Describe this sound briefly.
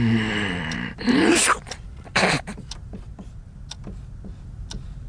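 A low mumbling vocal sound.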